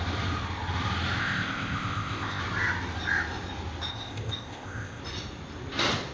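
Outdoor ambience with a steady low hum, two short bird calls in quick succession a little over two and a half seconds in, and a single sharp knock about five and a half seconds in.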